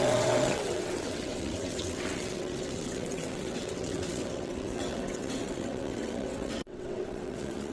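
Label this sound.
pouring water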